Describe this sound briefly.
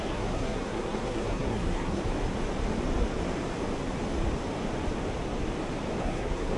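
Glacial meltwater of the Hooker River rushing steadily, a continuous even noise of fast-flowing water, with some wind buffeting the microphone.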